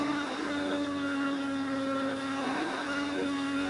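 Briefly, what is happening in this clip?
Hoover self-propelled upright vacuum cleaner running steadily as it is pushed back and forth over a rug.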